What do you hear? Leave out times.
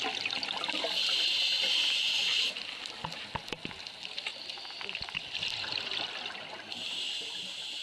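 Scuba diver breathing through a regulator underwater.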